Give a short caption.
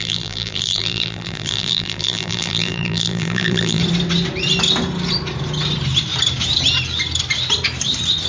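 Small aviary finches chirping: a continuous stream of short, high chirps from several birds calling over one another.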